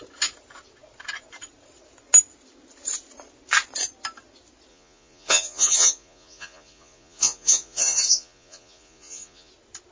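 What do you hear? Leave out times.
Scattered metallic clinks and taps of spanners and steel parts being handled while a trike's drive axle is fitted.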